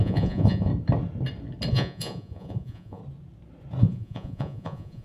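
Pipe wrench working a corroded washer-hose end connector loose on a supply valve's threads: a quick run of sharp metal clicks and knocks over the first two seconds or so, then fewer, softer knocks, one about four seconds in.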